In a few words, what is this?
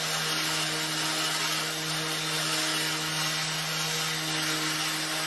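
orbital sander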